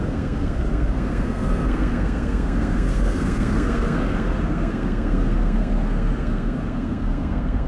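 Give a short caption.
Street traffic: vehicles passing by over a steady low rumble, swelling a few times as a car goes past.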